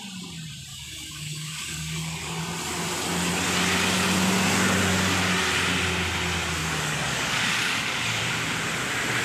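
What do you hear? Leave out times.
Heavy traffic passing on a wet road.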